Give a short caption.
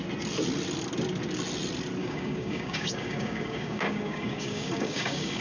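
Trolling reel being cranked against a large hooked fish that is still fighting, a steady mechanical whirring with light clicking.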